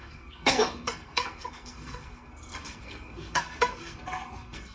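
Spoons clicking and scraping against bowls as people eat, in a string of light separate clinks. A short cough a little under a second in is the loudest sound.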